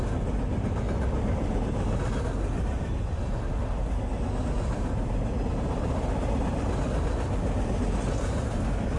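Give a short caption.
Empty trash-container freight cars rolling past close by: a steady rumble of steel wheels on rail, with light clacks here and there.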